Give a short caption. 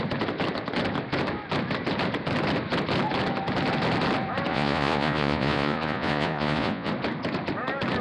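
Aerial fireworks going off in a rapid barrage: many overlapping bangs and crackles.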